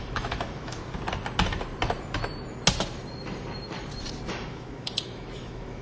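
Typing on a computer keyboard: a run of key clicks over about three seconds, the last one louder, then two quick mouse clicks about four and a half seconds in.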